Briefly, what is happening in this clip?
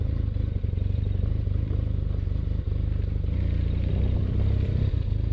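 BMW boxer-twin motorcycle engine running steadily as the bike rides off-road through tall grass, with the bike rattling.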